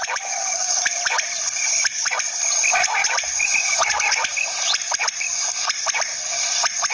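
Quail (bater) calling: a dense, unbroken run of short, sharp call notes and clicks, with brief chirps mixed in.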